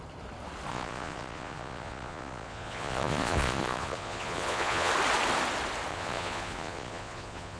頭城鎮大里里, Yilan County - sound of the waves
Sound of the waves
Zoom H6 MS mic + Rode NT4